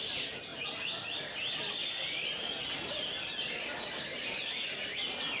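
Orange-headed thrushes singing: a dense, unbroken run of varied, overlapping high warbling phrases.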